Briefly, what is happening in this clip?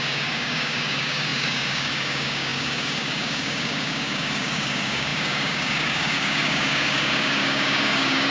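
John Deere tractor engine running steadily as it pulls a wheel rake and round baler across the field, growing louder as it approaches.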